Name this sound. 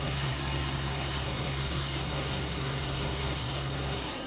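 machine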